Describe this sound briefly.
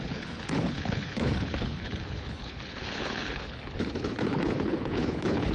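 Aerial fireworks going off in a dense barrage: many sharp bangs of shell bursts in quick succession over a continuous crackle.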